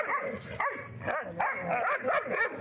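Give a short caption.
Two puppies play-fighting, giving a near-continuous run of short, high yips and barks with a few brief pauses.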